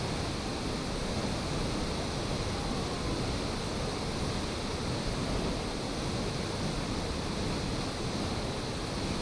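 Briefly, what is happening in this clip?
Steady rushing of a tall waterfall falling into its plunge pool, an even wash of water noise with no breaks.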